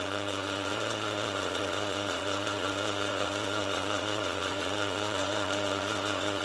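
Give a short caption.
Milling machine running with its spindle turning, a steady motor hum and gear whine.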